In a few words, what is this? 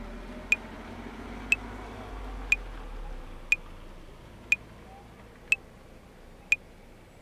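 metronome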